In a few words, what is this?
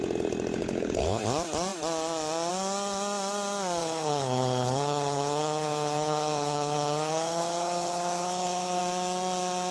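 chainsaw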